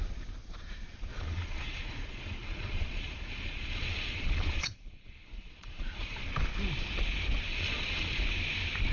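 A mountain bike running fast down a dirt trail: wind buffets the helmet microphone, and the tyres and frame rattle over the bumps under a steady high buzz. A sharp clack about five seconds in is followed by a brief lull. Then a knock as the wheels hit a wooden boardwalk, and the rattle carries on.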